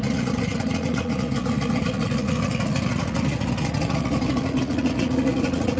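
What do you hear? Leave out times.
Mercury 225 EFI V6 two-stroke outboard running steadily on a test stand, its pitch shifting slightly now and then.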